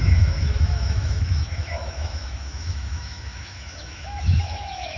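Outdoor ambience: a low rumble on the phone microphone that fades over the first few seconds, with faint bird calls, a few short arched whistled notes, the clearest near the end.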